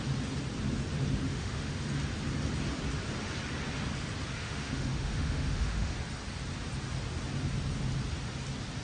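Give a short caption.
Thunderstorm: steady rain falling with rolling thunder.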